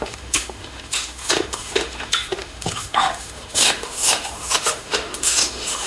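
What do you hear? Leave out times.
Hard ice cracking and crunching: thin sheets of clear ice snapping and clinking as they are broken and handled in a bowl, in quick, irregular sharp cracks.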